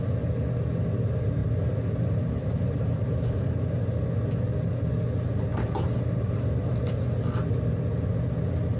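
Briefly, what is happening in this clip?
Steady low mechanical hum that does not change throughout.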